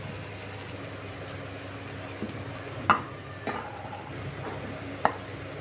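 Vegetables frying in oil in a pan, a steady sizzle, with three sharp knocks of a steel spoon and plate against the pan as cooked rice is added. The first knock, about three seconds in, is the loudest.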